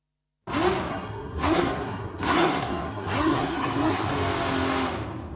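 Race car engine accelerating hard through the gears, starting suddenly a moment in: three or four quick rising revs, each cut by a gear change, then a longer held pitch that slowly falls and fades.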